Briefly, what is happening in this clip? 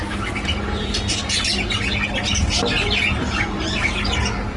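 Crinkly plastic and foil candy wrappers rustling and tearing as they are peeled open by hand, with a few sharp plastic clicks.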